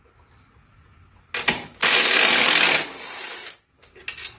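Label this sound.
power drill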